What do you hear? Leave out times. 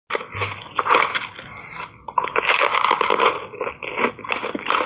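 Ice coated in matcha green tea powder being bitten and chewed close to the mouth.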